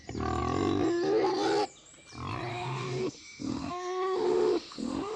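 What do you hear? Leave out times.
Sardinian wild boars (Sus scrofa meridionalis) grunting in a string of short, irregular calls.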